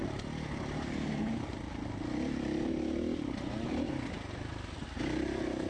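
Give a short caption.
Dirt bike engine running under load close to the microphone, its revs rising and falling again and again as the throttle is worked.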